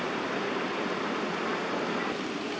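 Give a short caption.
Steady rain falling, a continuous hiss.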